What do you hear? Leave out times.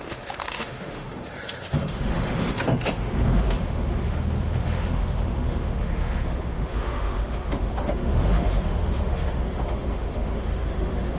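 Keys jingling and clicking in the ignition.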